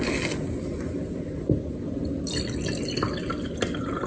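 White wine pouring from a bottle into a glass over ice, faint, starting about halfway through, with a light click before it.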